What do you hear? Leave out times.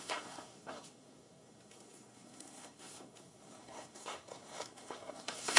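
Scissors snipping through sheets of printer paper, trimming off the margins, mixed with paper rustling as sheets are picked up and set down; irregular short snips and crackles.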